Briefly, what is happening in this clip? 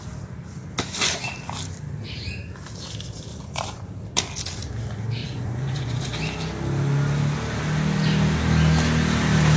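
Rustling and light knocks from plastic plant pots, potting soil and leafy cuttings being handled during potting.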